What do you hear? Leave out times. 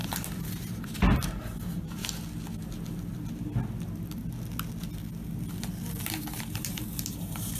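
Black adhesive masking tape being slowly peeled off a painted, V-carved sign, giving irregular crackles and short tearing sounds over a low steady hum.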